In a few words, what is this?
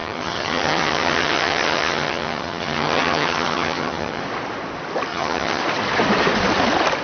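ocean waves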